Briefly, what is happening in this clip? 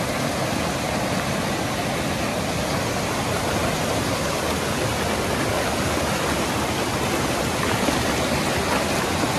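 Loud, steady rushing of water with no change in level.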